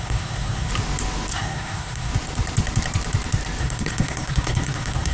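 Computer keyboard keys clicking: a couple of single key presses, then a quick run of typing lasting about three and a half seconds.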